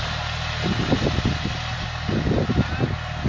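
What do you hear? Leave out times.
A farm tractor's diesel engine running steadily under load as it pulls a tillage implement, its drone slowly fading as it moves away.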